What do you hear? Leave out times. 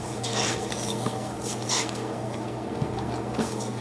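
A wooden spoon stirring and scraping through a pot of just-boiled strawberry jam to settle the boil, with a few light knocks of the spoon against the pot. A faint, steady hum runs underneath.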